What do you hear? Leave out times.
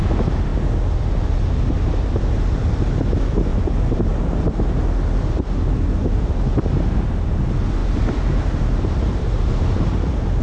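Car driving at a steady speed: wind buffeting the microphone over a steady low rumble of tyres on the road.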